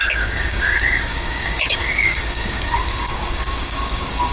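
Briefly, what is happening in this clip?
Computer mouse buttons clicking.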